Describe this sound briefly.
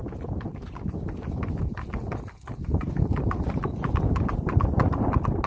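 Hoofbeats of a gaited tobiano gelding ridden on a paved driveway.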